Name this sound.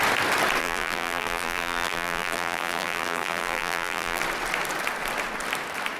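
applause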